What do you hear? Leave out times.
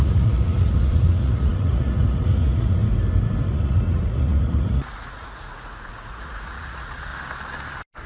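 Deep engine and tyre rumble of a road vehicle, heard from inside its cabin while driving.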